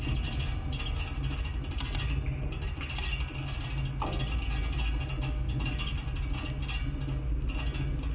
Sabrina Footbridge, Worcester, UK - Sabrina Bridge
The Sabrina Footbridge is cantilevered and when warm expands and scratches the eastern end against the concrete as people walk making the structure shake slightly. This was captured with a very inexpensive contact microphone clamped to the handrail at the point where the sound is produced. MixPre 3.
23 June 2019, ~13:00